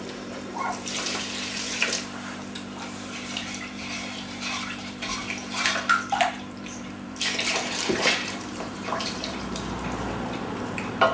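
A milk, margarine and sugar mixture poured from a metal saucepan into a bowl of flour in several splashing stretches, with a spoon clicking against the pan.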